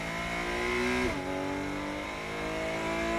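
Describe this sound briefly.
Porsche 718 Cayman GT4 Clubsport's flat-six engine, heard from inside the cabin, pulling hard at full throttle.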